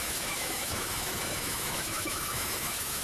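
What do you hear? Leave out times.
Angle grinder grinding down welds on an aluminum tube frame, a steady high hissing squeal.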